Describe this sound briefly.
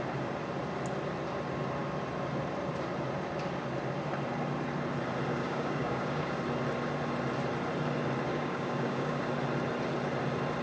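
Monarch engine lathe running steadily with a gear hum while a single-point tool takes a thread-cutting pass in a steel shaft.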